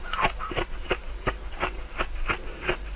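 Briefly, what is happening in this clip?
A block of frozen milk ice crunching and cracking as it is bitten and chewed.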